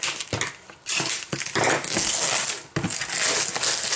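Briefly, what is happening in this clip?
Clear plastic shrink-wrap being peeled and pulled off a cardboard box: a run of irregular crinkling and crackling with many sharp little snaps.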